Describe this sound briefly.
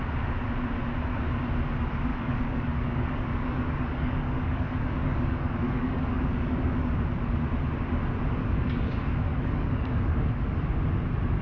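Steady road noise of a car being driven, tyres and engine together.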